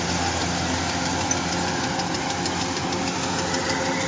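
Kubota rice combine harvester's engine running steadily under load as it cuts and threshes standing rice.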